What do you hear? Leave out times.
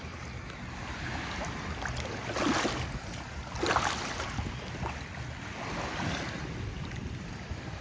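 Ocean surf washing in, with wind buffeting the microphone as a steady low rumble.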